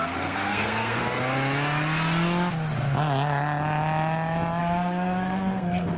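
A Toyota Yaris rally car's engine accelerating hard out of a corner and past, its note climbing steadily, dropping about three seconds in, then climbing again.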